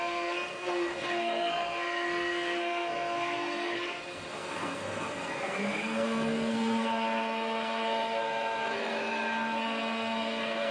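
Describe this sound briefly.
CNC mill thread-milling a bore in a metal block: the spindle and axis drives run with a steady whine of several tones over the hiss of cutting.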